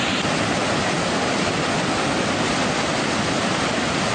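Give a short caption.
Turbulent water surging out of a dam outlet into a canal, a steady loud rushing and churning of white water.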